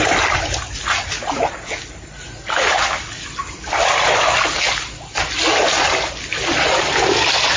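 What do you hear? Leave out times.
Shallow muddy water splashing and sloshing in irregular surges as a person wades through it, stirring the water to chase fish into a net.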